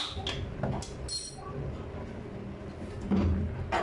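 Metal fork clinking and scraping against an aluminium cooking pot as chicken and shredded vegetables are stirred, with a louder knock a little over three seconds in.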